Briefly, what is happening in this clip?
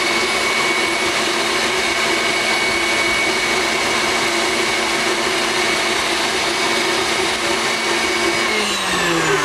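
KitchenAid tilt-head stand mixer running with its wire whip, beating pudding mix so it thickens.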